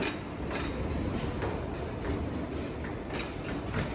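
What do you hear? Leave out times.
A New York City subway train of R62-series cars pulls out and picks up speed.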